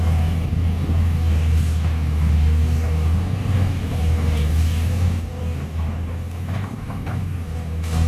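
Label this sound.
excavator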